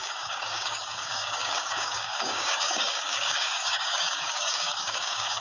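Tomato-puree gravy in hot oil, sizzling and bubbling steadily as it cooks in a non-stick pan.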